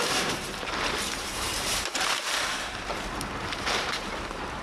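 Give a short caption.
Light scrap metal being pulled off a pickup and thrown onto a scrap pile: irregular clanks, rattles and crashes of metal frames landing, over a steady low rumble.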